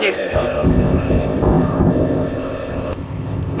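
A Honda motorcycle's engine running at low road speed, heard close from the bike under a dense, rumbling wind noise on the microphone.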